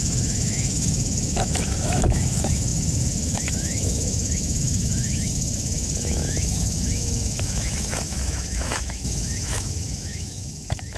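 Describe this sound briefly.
Steady high-pitched chorus of insects, fading gradually.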